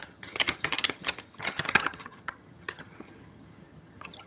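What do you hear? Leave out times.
Plastic bag crinkling and hands scrubbing and rinsing gravel in a wire-mesh strainer set in a water-filled gold pan, with light splashing.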